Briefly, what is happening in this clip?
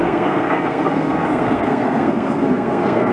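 Steady roar of aircraft engines overhead at an even level, with a faint steady hum running through it.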